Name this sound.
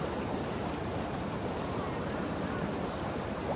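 stream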